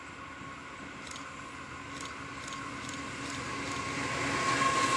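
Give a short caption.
Freight train hauled by two NR class diesel-electric locomotives.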